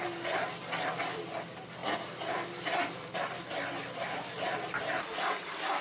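Metal spatula stirring and scraping around an aluminium kadhai in short repeated strokes, through a sauce simmering as cornflour slurry thickens it. A faint low hum underneath stops about five seconds in.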